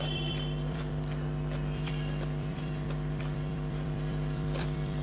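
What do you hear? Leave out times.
Eating sounds of a person eating rice and curry by hand: a few scattered soft clicks and smacks of chewing and mouthfuls, over a steady low electrical hum that is louder throughout.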